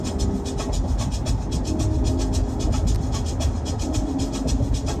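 Road and engine noise inside a moving passenger van: a steady low rumble with a fast, even ticking rattle over it.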